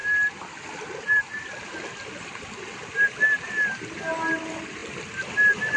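A person whistling a tune in short high notes, some gliding, over the steady rush of a flowing stream.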